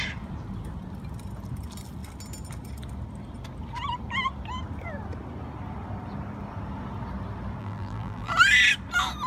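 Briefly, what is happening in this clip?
Steady low outdoor rumble with about five short, high-pitched calls scattered through it.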